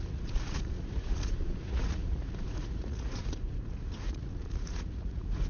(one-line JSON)
{"title": "Budle Cottages, Bamburgh, UK - walking the parabolic ... on a beach ...", "date": "2019-11-05 06:20:00", "description": "walking the parabolic ... on a beach ... parabolic ... flapping trousers ... small stream ... walking on ... bird call ... curlew ...", "latitude": "55.61", "longitude": "-1.76", "altitude": "1", "timezone": "Europe/London"}